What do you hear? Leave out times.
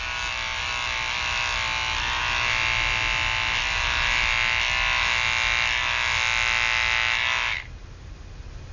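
Small electric pet clipper buzzing steadily as it trims the fur between a dog's paw pads.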